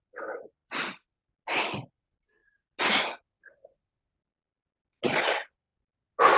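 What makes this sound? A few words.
breathing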